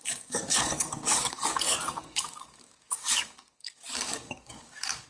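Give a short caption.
Wooden chopsticks and a cardboard fried-chicken box being handled.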